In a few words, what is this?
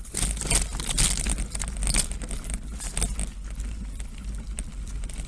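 mountain bike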